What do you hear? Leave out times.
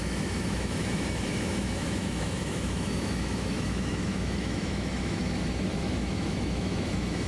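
The Lisunov Li-2's twin Shvetsov ASh-62IR nine-cylinder radial engines and propellers droning steadily, heard from inside the cabin in flight.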